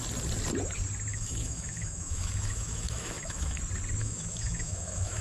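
Riverbank ambience: a steady high insect drone over the low rush of a flooded river. About three seconds in comes one sharp click from the angler's spinning reel as he handles it after the cast.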